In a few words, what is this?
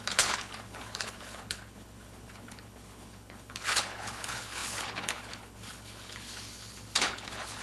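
paper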